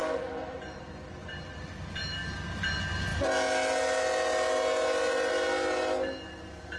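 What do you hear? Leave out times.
Norfolk Southern diesel locomotive's air horn sounding the grade-crossing signal.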